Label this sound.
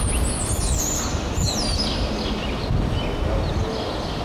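bird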